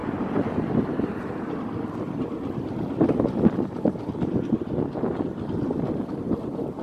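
Motorcycle running on the move, its engine mixed with wind buffeting the phone's microphone. There are a few louder knocks about halfway through.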